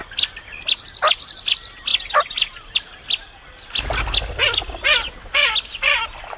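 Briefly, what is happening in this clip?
Birds calling in a quick, dense run of sharp chirps and peeps, with a couple of short low rumbles in between.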